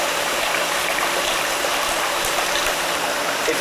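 Steady rushing background noise with no rhythm or distinct events, and faint voice fragments near the end as speech begins.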